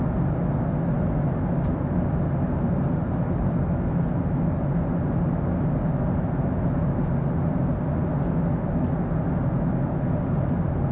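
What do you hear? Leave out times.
Steady cabin drone of a Boeing 737-800 heard from a window seat: a constant low hum from its CFM56-7B turbofan engines mixed with rushing noise, unchanging throughout.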